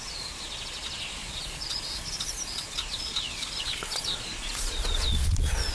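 Small birds chirping and whistling in quick short phrases, several calls overlapping. About five and a half seconds in, a single low thump rises above them.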